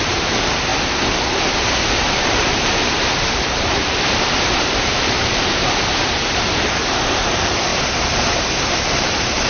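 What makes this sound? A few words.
waterfall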